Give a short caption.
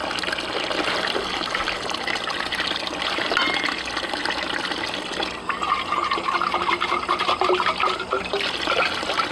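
Spring water pouring from a pipe outlet into a water bottle.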